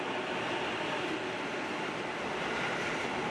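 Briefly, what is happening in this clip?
Sotetsu 12000 series electric commuter train pulling out of an underground station platform: a loud, steady rumble of wheels and running gear as the cars roll past.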